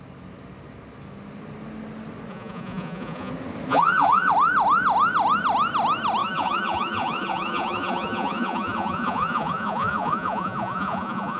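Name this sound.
fire engine siren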